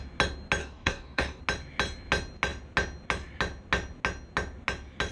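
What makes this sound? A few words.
hammer on anvil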